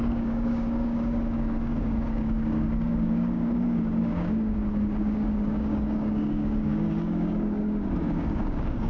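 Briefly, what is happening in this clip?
Supercar engine running loud and continuous, its pitch holding steady, stepping down a few times and rising briefly in short rev blips several times.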